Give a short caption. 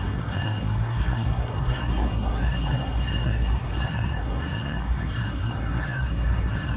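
GE Dash 9-40CW diesel locomotive's V16 engine running low and steady.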